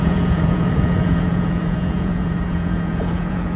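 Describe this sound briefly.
Diesel engine of a Matisa track-maintenance machine running with a steady hum as the machine drives away along the track, fading slowly.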